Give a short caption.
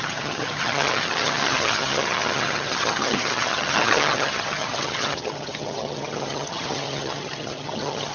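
Small lake waves lapping and washing against a rocky shore, a steady wash.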